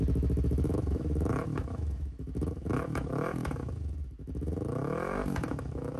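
Yamaha R3's parallel-twin engine revved through a replica aftermarket slip-on muffler, the revs rising and falling several times, with a few sharp pops as the revs drop.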